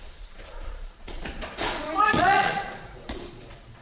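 A sharp knock, then a short, loud shout about two seconds in, echoing in a large sports hall, over a low murmur of voices.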